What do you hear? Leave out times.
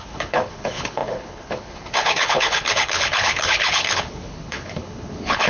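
Cedar S-hook being hand-sanded on sandpaper: a few light clicks as the piece is handled.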